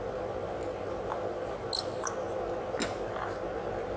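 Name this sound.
screwdriver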